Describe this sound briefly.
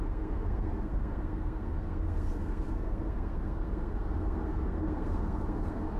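2019 Mercedes C200d estate's four-cylinder diesel cruising at highway speed: a steady low drone of engine and road noise.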